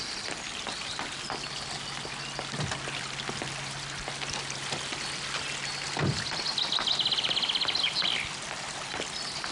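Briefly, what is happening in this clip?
Steady splashing of a garden fountain.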